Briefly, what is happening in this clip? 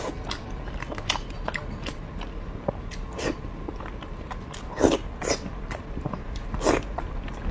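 A person eating pork close to the microphone.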